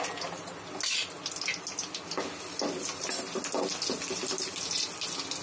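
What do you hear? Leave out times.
Whole garlic cloves sizzling and crackling in hot mustard oil in an aluminium kadai, with a few louder pops.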